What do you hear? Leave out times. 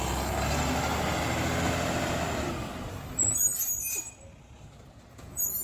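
Mack LEU refuse truck with a Labrie side-loader body.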